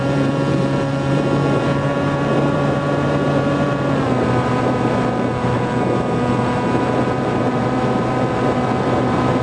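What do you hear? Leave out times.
Motor and propeller of an FPV flying-wing model plane running steadily, heard from its onboard camera.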